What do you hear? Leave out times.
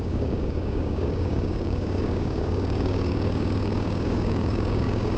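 1996 Harley-Davidson Sportster XL 1200 Custom's air-cooled V-twin engine running steadily at road speed.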